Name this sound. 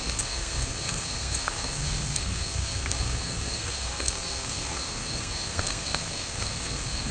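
insect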